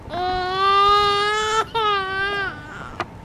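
A high, cry-like wailing voice: one long held wail, then a shorter one that drops in pitch at its end.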